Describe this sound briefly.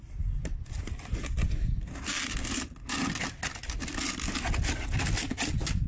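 Packaging being opened and handled to take out a replacement ignition cassette.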